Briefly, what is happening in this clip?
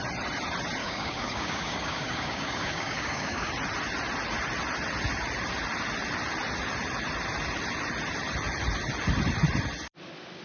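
Steady rushing of a small waterfall cascading down a rock chute.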